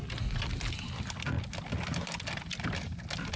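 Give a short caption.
Irregular light clicks and rustles of a spoon and coffee sachet handled over ceramic cups while instant coffee is being made, over a steady low rumble.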